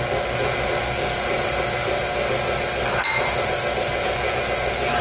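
Stand mixer running steadily at low speed as eggs are added to the butter and sugar, with one sharp, ringing clink a little over three seconds in.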